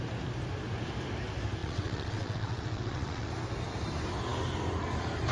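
A heavy engine running steadily as a low rumble. A short higher sound cuts in near the end.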